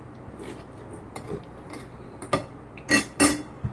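Close mouth sounds of a person eating: soft clicks and smacks while chewing, scattered through, with two louder short smacks a little after three seconds in.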